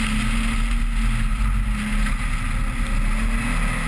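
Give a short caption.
Toyota Celica GT's 1.8-litre four-cylinder engine driving hard, its pitch rising and falling repeatedly with the throttle and gear changes. A steady rushing hiss from wind and the wet road runs under it.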